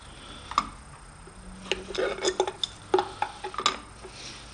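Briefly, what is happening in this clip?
Light, scattered metal clicks and ticks from an adjustable wrench on the lathe's change-gear quadrant nut and from the steel change gears being turned by hand.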